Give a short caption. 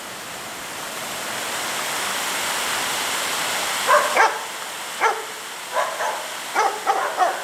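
A dog barking in short clusters of two or three barks, several times over, above the steady rush of a small waterfall and stream.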